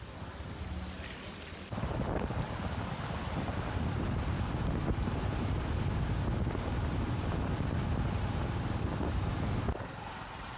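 Wind buffeting the microphone on a moving motorbike: loud, rumbling noise with scattered knocks. It starts abruptly about one and a half seconds in and cuts off about a second before the end, with quieter outdoor noise on either side.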